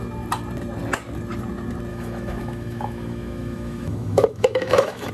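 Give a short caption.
Drink-making at a café counter: a steady hum of equipment with a couple of single clicks.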